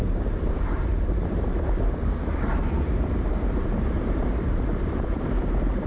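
Steady, deep rumble of road and wind noise from a vehicle driving along a highway.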